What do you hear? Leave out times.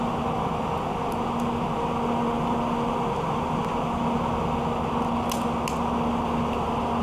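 Steady machine hum with a low droning tone over a hiss, broken by a few light clicks, some in pairs.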